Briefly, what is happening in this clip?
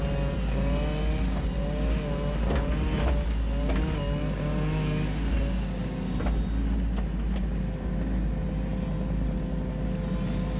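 New Holland Kobelco E50.2 mini excavator's diesel engine running steadily under working load, heard from the cab.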